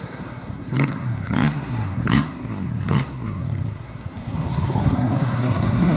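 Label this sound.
dirt bikes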